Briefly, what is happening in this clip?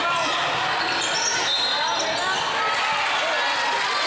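Basketball game on a hardwood gym court: the ball bouncing, sneakers squeaking in short gliding chirps.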